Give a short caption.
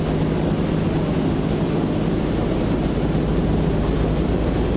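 Boeing B-17's four Wright R-1820 Cyclone nine-cylinder radial engines running steadily at cruise power, heard from inside the bare metal fuselage and cockpit, with the constant rush of airflow and propeller wash over the airframe. The drone holds a low steady engine pitch and level throughout.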